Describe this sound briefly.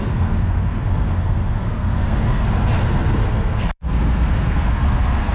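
Freight train of tank cars rolling past with a steady low rumble of wheels on rail.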